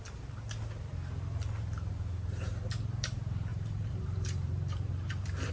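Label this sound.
eating utensils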